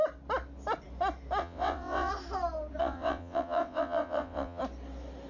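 Girls laughing in short rhythmic bursts, about three a second, with a high falling squeal about two seconds in; the laughter dies away near the end.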